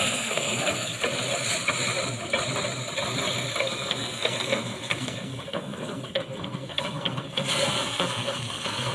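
Rice thresher's spinning drum rattling and clattering steadily as bundles of paddy stalks are held against it to strip off the grain.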